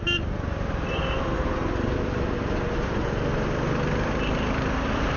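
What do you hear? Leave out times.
Royal Enfield Classic 350 single-cylinder motorcycle running at road speed under heavy wind rush.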